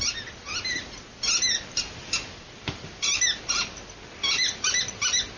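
A squeaky dog ball squeaking again and again in quick runs, a recording of a dog chewing the toy played back through laptop speakers. Two short knocks come about a quarter second in and about three seconds in.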